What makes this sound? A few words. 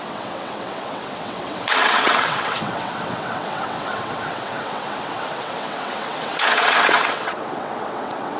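chain-link fence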